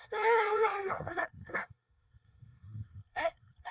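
A toddler's whining cry: one loud, wavering wail of about a second near the start and a shorter one after it, then low rumbling handling noise and a brief vocal sound near the end.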